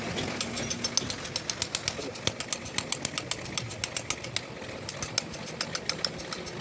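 Steel hammer striking a truck differential's pinion carrier in a long run of quick, sharp metal taps, about five a second, starting about a second in and stopping shortly before the end. The blows drive the pinion and its bearing out of the carrier housing.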